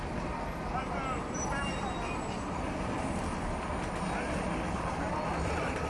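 Busy city street ambience: a steady wash of road traffic with people talking in the crowd.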